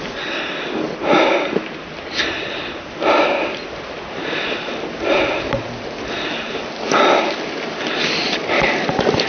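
A person breathing hard, heavy breaths roughly one a second, from the effort of riding an e-bike up a very steep climb. A sharp click comes about five and a half seconds in.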